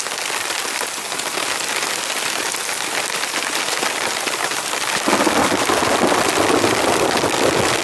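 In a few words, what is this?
rain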